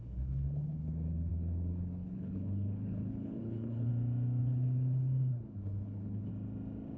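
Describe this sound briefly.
Toyota Hilux's 2.4-litre four-cylinder turbodiesel accelerating hard at full throttle in power mode.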